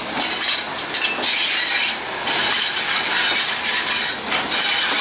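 Steam locomotive standing at the platform with steam hissing, an even hiss that swells and eases a few times.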